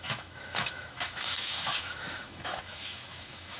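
Aluminium bottom case of a MacBook Pro being laid back on and pressed into place by hand: several sharp clicks and light taps, with a short scraping rustle in between.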